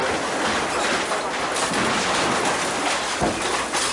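A CAT excavator demolishing a house: a continuous crackle and crunch of breaking masonry and buckling metal roof sheeting, with a short thud about three and a half seconds in.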